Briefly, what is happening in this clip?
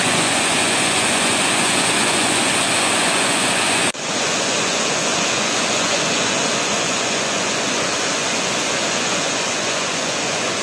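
The Trishuli River in flood, its swollen muddy water rushing past in a steady noise of turbulent water.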